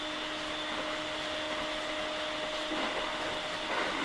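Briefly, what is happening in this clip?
Running sound heard inside a JR East 701 series 5500 subseries electric train.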